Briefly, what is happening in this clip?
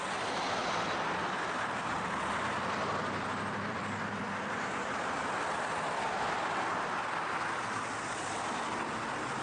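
Cars passing on a busy road: a steady rush of tyre and engine noise that swells and fades as each one goes by, with a low engine hum coming and going several times.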